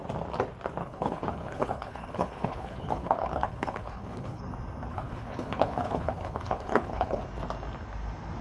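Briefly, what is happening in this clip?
Tyres crunching and popping over loose gravel as a Mitsubishi L200 pickup converted to electric drive rolls slowly along, with no combustion engine running.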